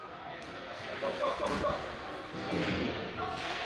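Ice hockey game sound in an indoor rink: skates scraping on the ice and a few sharp knocks of sticks, puck and boards, with voices in the background.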